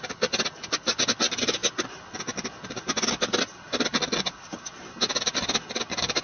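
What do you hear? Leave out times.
Palette knife scratching quick, irregular strokes into wet oil paint on a canvas, scoring grass lines through the top layer down to the red underpainting.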